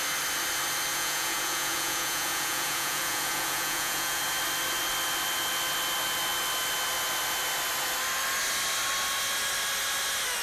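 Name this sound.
jigsaw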